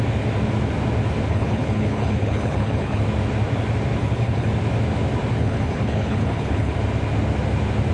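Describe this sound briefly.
Inside a 2012 NABI 40-SFW transit bus under way, its Cummins ISL9 diesel engine running.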